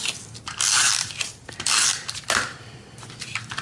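Hand-held adhesive tape runner rolled across the back of a card-stock panel: two short raspy strokes about a second apart, with a sharp click about two and a half seconds in.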